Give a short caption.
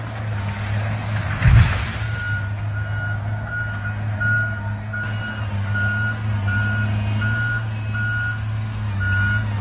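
Tigercat 855E feller buncher's diesel engine running steadily, with its alarm sounding long runs of evenly spaced high beeps.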